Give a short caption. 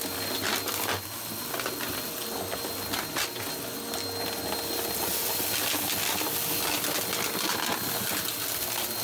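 Upright bagless vacuum cleaner running over carpet with its brushroll on: a steady motor whine under bunches of crackling clicks and rattles as crunchy debris is sucked up into the canister.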